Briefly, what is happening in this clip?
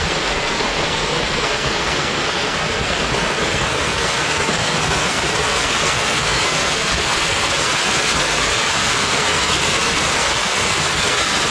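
Steady rushing noise of flowing water, growing slowly louder.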